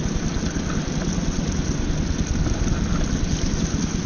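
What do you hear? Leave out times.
Outboard motor on a flats skiff idling: a steady low rumble with a fast, even pulse.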